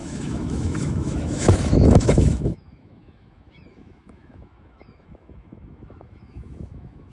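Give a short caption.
Wind buffeting the microphone.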